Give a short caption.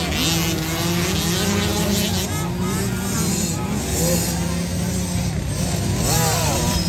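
Small 50/65cc youth motocross bikes running and revving as they race around the dirt track, engine pitch rising and falling, with spectators talking and shouting.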